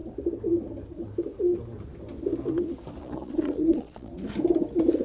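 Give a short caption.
Domestic pigeons cooing, a low pulsing call repeated many times.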